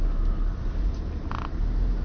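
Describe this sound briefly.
Low, steady rumble of a car running, heard from inside the cabin, with a few brief creaks and clicks.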